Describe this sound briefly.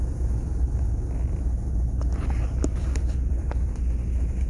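Steady low rumble of a cruise ship's machinery and ventilation.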